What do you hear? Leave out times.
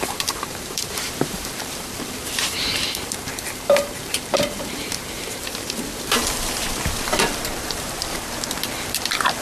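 Metal cookware clattering: a utensil knocking, tapping and scraping against a pot in scattered sharp clicks that come in clusters.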